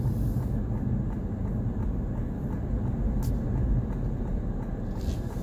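Steady low rumble of engine and road noise heard from inside a car's cabin as it drives through a right turn, with one brief click about three seconds in.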